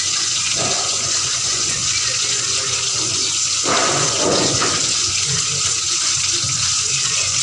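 Blended chili sambal paste sizzling and bubbling in oil in a wok over a low flame: a steady hiss, with a couple of brief louder pops about three and a half and four and a half seconds in.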